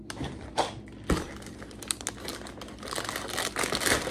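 Plastic packaging and shredded basket filler crinkling as a bagged toy is handled and pushed into a plush basket, the crackling getting busier and louder in the second half, with a soft knock a little over a second in.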